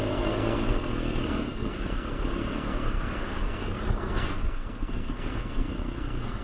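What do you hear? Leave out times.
Pit bike engine revving up and falling back again and again as it is ridden hard over a dirt track, with rattling from the bike and wind rumbling on the microphone.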